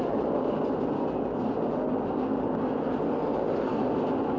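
Munich R 2.2 low-floor tram running along the track at speed: a steady noise of wheels on rails and running gear, even in level throughout.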